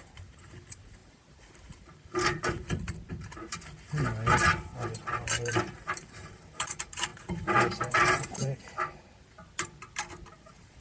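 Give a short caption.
Metal tool parts clinking and rattling in three short bouts as a brake caliper piston compression tool and its adapters are handled and fitted against the caliper.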